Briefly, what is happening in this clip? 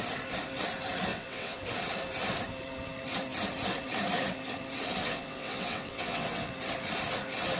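Wood lathe running with a steady hum while a hand-held turning tool cuts a spinning wood blank: a continuous scraping of shavings coming off, with frequent sharp clicks as the edge bites.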